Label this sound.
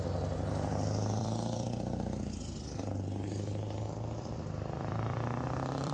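truck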